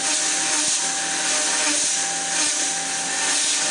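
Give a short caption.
Metal-cutting band saw running steadily with its blade sawing through a solid metal bar, a steady whine over the hiss of the cut.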